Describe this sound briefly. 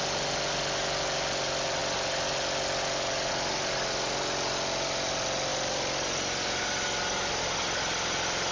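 An engine running steadily at a constant loud level.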